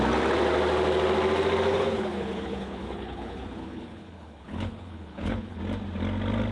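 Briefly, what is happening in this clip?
Off-road trial truck engine revving, its pitch climbing and falling several times.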